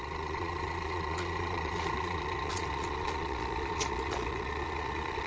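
Homemade pulse motor's heavy six-pole rotor of one-inch neodymium cube magnets spinning at speed on about 12.8 volts: a faint, steady hum and whir with a few light ticks.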